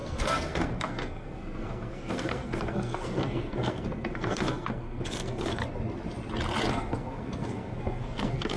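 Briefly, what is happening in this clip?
Mechanical clicking and rattling: many sharp, irregular clicks over a steady low rumble.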